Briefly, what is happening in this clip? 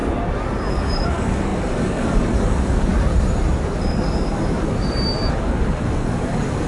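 A large crowd of spectators chattering all around, a steady mix of many voices over a low rumble.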